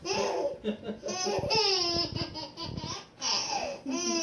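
A baby laughing in a string of short, high-pitched bursts, some sliding up and down in pitch, at a toy truck held in front of her.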